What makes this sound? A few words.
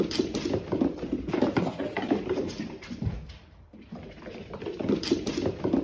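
cat paws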